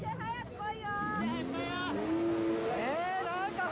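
A jet ski (personal watercraft) engine revving, rising in pitch about one and a half seconds in and holding high, with people's voices over it.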